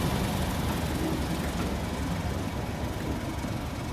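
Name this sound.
diesel locomotive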